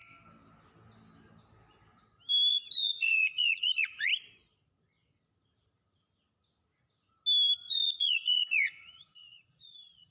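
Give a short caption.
Oriental magpie-robin singing.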